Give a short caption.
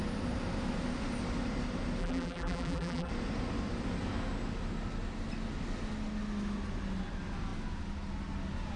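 A 2004 Gillig Advantage transit bus heard from inside the cabin while under way: the engine and drivetrain run with a steady whine over road rumble.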